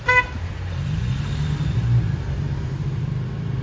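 A car horn gives one short toot just after the start. Then the car's engine picks up, its low hum rising in pitch and growing louder for about a second, and settles into a steady rumble heard from inside the cabin.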